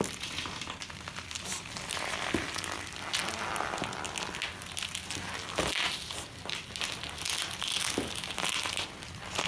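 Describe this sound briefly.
Nearly flat knobby mountain-bike tyre squashing and scuffing on a gritty concrete floor under load. It makes irregular crinkling, crunching noises.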